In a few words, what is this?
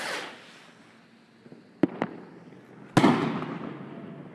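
fireworks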